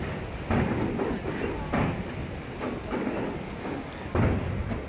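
Aerial fireworks shells bursting at a distance: several deep booms, each followed by a rolling rumble, with the loudest boom near the end.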